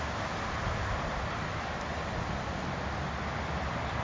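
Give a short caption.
Steady outdoor background noise: an even hiss over a low rumble, with no distinct event.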